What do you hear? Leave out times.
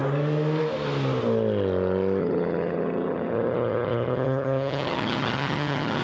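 Several modified cars accelerating away in turn, each engine revving up in pitch and dropping back at the gear changes.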